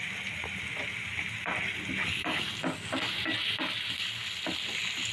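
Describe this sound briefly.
Chopped onion and ginger-garlic paste sizzling in oil in a frying pan, with a spatula scraping and tapping against the pan as it is stirred.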